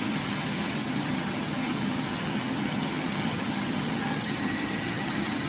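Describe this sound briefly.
CNC laser cutter running: a steady fan-like hum and hiss, with thin high whines that come and go in stretches as the cutting head moves over the sheet.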